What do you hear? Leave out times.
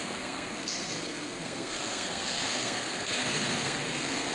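Toyota forklift running steadily with a hiss and hum while it sets its load down onto a raised stand.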